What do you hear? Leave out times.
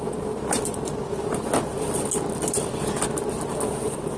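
Light clicks and taps of clear plastic hamster-cage panels being handled and slotted together, coming irregularly.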